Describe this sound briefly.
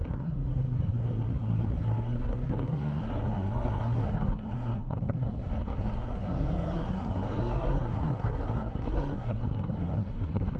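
Several demolition derby vans' engines revving up and falling back again and again, overlapping.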